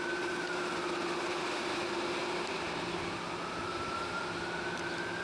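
Amtrak Northeast Regional train approaching, a steady rumbling hum with a constant low drone. Over it a high tone slowly rises and falls back, twice.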